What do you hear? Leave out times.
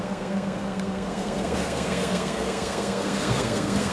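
Parked emergency vehicles idling, a steady low engine hum.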